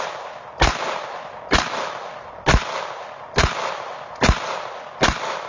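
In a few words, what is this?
pistol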